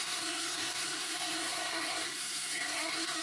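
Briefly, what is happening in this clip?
Grizzly floor-standing bandsaw running and ripping a thick softwood timber lengthwise, a steady hum with a higher cutting pitch that wavers as the board is fed through the blade.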